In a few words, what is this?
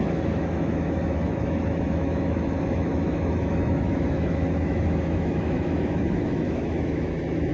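diesel engine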